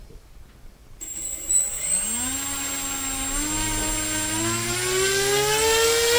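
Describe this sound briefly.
Small electric motor of a 3D-printed RC airboat spinning its propeller.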